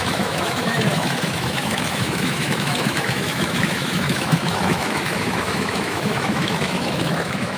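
Floodwater running across a street with a steady trickling, rushing sound.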